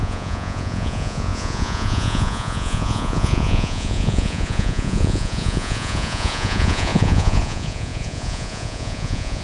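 A motorcycle riding through shallow floodwater over a road, its engine running and its tyres splashing, growing loudest near the end as it draws close. Wind buffets the microphone throughout.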